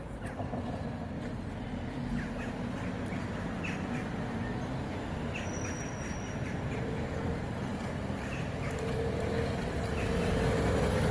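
Street traffic at a city intersection: cars driving past with engine and tyre noise. Near the end it grows louder as a car comes up close and drives by.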